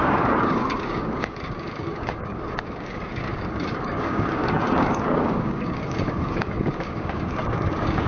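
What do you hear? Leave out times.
Bicycle rolling fast on a tarmac road, heard from a handlebar-mounted camera.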